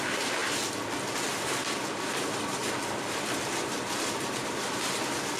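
Plastic bubble wrap crinkling and rustling as it is handled and cut open with scissors, in irregular crackly bursts.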